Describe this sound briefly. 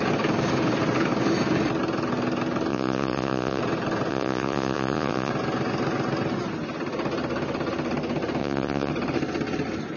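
An engine running steadily with a rhythmic chug, like a tractor engine at idle.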